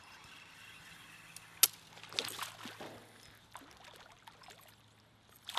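A hooked bass thrashing and splashing at the water's surface as it is reeled in close to shore, with a sharp click about one and a half seconds in, scattered splashes after it, and a bigger burst of splashing near the end.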